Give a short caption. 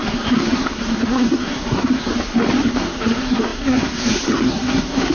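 Horses chewing hay close to the microphone.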